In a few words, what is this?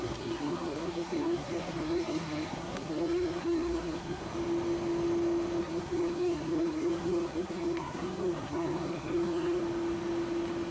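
jet engine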